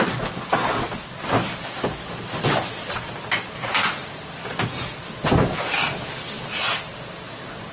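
Scattered light clicks and knocks, with one heavier thump a little past halfway: someone moving about off-camera and handling things around a room.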